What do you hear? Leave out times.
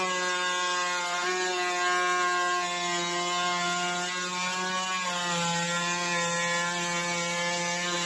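Cordless DeWalt XR oscillating multi-tool running with its blade cutting into a plastic battery case, a steady buzzing whine that sags slightly in pitch now and then as the blade bites.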